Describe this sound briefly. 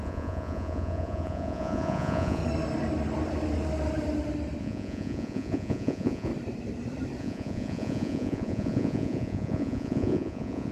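Two EMD SD70ACe diesel locomotives at the head of a fast intermodal freight train run past, their engine note dropping in pitch as they go by. A steady, rapid rattle and wheel clatter of container flat wagons rolling over the rails follows.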